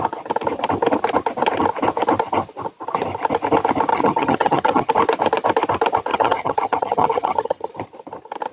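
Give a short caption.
Rapid scratching at the coating of a scratch-off lottery ticket: many quick strokes in three spells with short pauses between.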